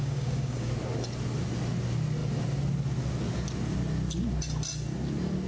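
A steady low motor hum with several level tones, loud and constant. A few short sharp clicks sound over it, most of them around four seconds in.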